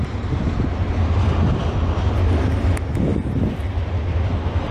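Double-stack container freight train rolling past: a steady low rumble of wheels on rail, with a sharp click about two and a half seconds in.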